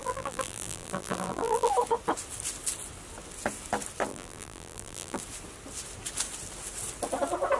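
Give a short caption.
A flock of chickens clucking while feeding.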